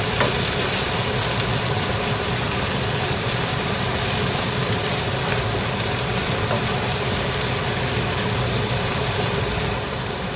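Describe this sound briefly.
Chopped tomatoes sizzling in oil in a skillet over a gas flame while being stirred with a wooden spatula.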